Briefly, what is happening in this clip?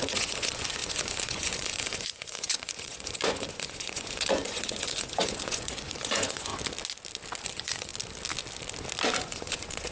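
Small twig fire crackling in a folding steel firebox, with irregular sharp snaps and pops from the burning sticks.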